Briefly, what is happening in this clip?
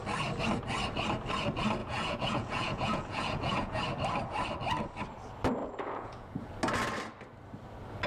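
Hand hacksaw cutting through 3/8-inch square metal bar stock held in a vise, in steady, evenly spaced back-and-forth strokes.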